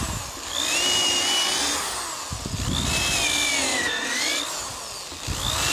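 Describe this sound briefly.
Corded electric drill with a quarter-inch bit boring vent holes into eastern red cedar, the bottom of a birdhouse. The drill runs in three stretches with brief dips between them, and its motor whine rises and falls in pitch.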